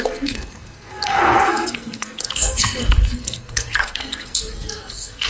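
Water jet from a running mini submersible fountain pump splashing and dripping back into a plastic basin of water, in irregular splashes with a few low thumps.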